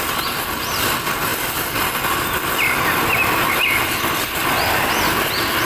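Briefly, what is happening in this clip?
Gas cutting torch flame hissing steadily as it heats a steel pipe for bending.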